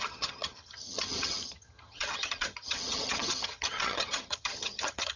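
Hand screwdriver driving the mounting screws of a lampholder down into an electrical box: a run of quick, irregular clicks and ticks, with a short pause about one and a half seconds in.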